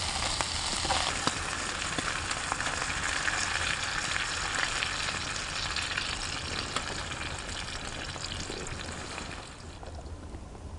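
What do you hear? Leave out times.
Diced meat and mushrooms sizzling in a pan over campfire embers while being stirred.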